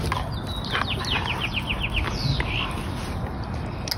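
A songbird singing faintly: a quick run of about eight down-slurred notes about a second in, repeated at an even pace.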